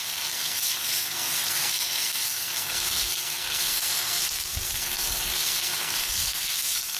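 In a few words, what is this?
steak sizzling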